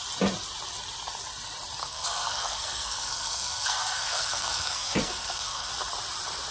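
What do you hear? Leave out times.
Sugar-palm batter fritters deep-frying in hot oil in a wok.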